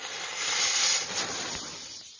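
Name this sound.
burning matchsticks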